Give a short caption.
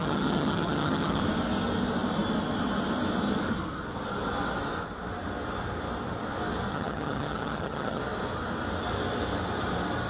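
Hose-fed propane wand torch burning steadily with a loud rushing hiss as its flame scorches plywood.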